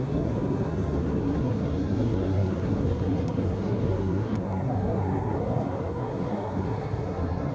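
Steady low rumble of a moving vehicle's road and wind noise.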